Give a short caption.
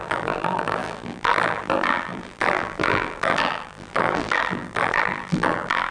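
Table tennis rally.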